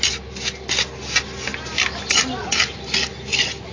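Metal spoon scraping and stirring through dry polvoron powder in a metal wok, with quick rasping strokes about three times a second.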